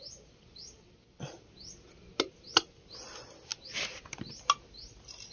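Several sharp metallic clicks, the loudest about two, two and a half and four and a half seconds in, as a CVT clutch-shoe spring is worked onto the clutch shoes with a pointed tool and wire hook. Behind them a bird chirps over and over in short rising notes.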